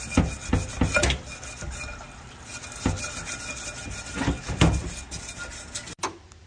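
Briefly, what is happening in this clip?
A metal transmission clutch drum being scrubbed with a stiff brush in a solvent parts washer: bristles scraping on metal and the drum knocking against the washer tray, over the steady hiss of solvent running from the nozzle.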